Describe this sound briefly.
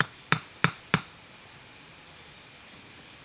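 Wood being chopped with a blade, in short runs of quick sharp strokes with pauses between them. Insects drone steadily underneath.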